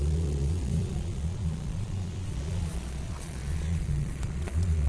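Low rumble of a motor vehicle's engine going by, strongest in the first second or so.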